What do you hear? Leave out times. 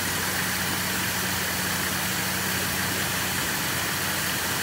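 Steady low motor hum under a constant hiss.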